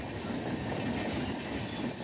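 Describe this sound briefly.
LHB passenger coaches of an express train rolling past close by at speed: a loud, steady rumble of wheels on rail, broken by irregular sharp high-pitched clicks and squeaks from the wheels.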